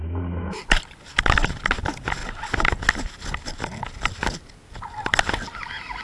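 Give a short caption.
A pike striking and thrashing on a swimbait, heard through an underwater camera's microphone right at the lure: a run of sharp knocks and clatters over rushing water.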